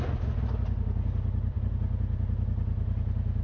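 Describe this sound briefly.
Off-road vehicle engine revved in short repeated surges that rise and fall in pitch.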